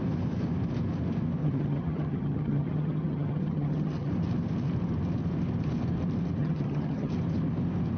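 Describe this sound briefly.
Steady cabin noise of an Airbus A350-900 at cruise altitude: a constant low rumble of airflow and engines heard from inside the passenger cabin.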